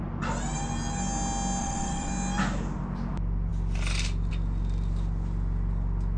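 Wood-Mizer LT40 sawmill's hydraulic pump whining steadily for about two seconds as the rear deck roller is raised under the log, over the mill's steady low engine hum. A brief hiss follows about three and a half seconds in.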